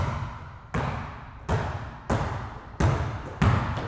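Basketball dribbled hard on an indoor gym court: about six bounces at an uneven pace, each with a short echo.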